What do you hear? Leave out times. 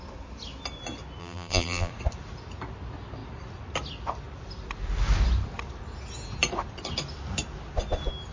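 Forks and spoons clinking against plates and small tea glasses at a table, in scattered short clinks, while birds chirp.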